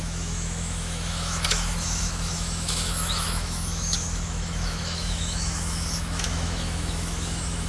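Radio-controlled model race cars running on a track, their motors whining in short sweeps as they pass, with a few sharp clicks over a steady low hum.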